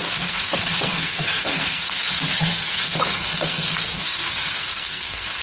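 Chopped onion, capsicum, ginger and garlic sizzling steadily in a frying pan while a spatula stirs them, scraping and tapping against the pan, with a few louder knocks about five and a half seconds in.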